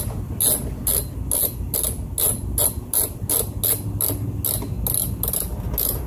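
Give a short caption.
Hand ratchet clicking as it drives the fairing side-panel screws back in.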